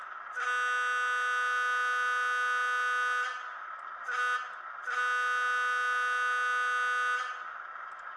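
Digitally sampled Wabco A200 air horn from a LokSound 5 decoder, played through an N scale FP7A's small speaker: the tail of one blast, then a long blast, a short one and a long one, finishing the long-long-short-long grade-crossing signal. Under the horn the decoder's steady EMD 16-567 diesel prime mover sound carries on.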